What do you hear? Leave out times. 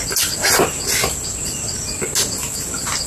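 Insects droning steadily at a high pitch, with scattered short clicks and rustles from people eating by hand off banana leaves.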